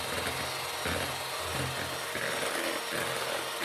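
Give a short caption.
Electric hand mixer running, its twin wire beaters whipping cream into chantilly in a plastic bowl: a steady motor hum with the churning of the beaters through the cream.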